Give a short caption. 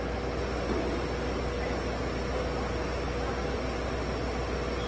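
A JR Hokkaido H100 DECMO diesel-electric railcar's engine idling steadily while the railcar stands at the platform, a constant low rumble with a steady hum.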